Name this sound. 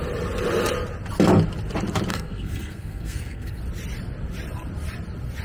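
hair dryer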